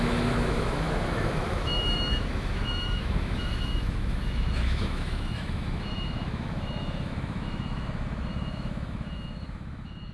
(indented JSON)
{
  "title": "Changlin Rd., Douliu City - near the railway crossing",
  "date": "2017-03-03 17:52:00",
  "description": "In the vicinity of the railway crossing, The train passes by, Traffic sound",
  "latitude": "23.69",
  "longitude": "120.51",
  "altitude": "38",
  "timezone": "Asia/Taipei"
}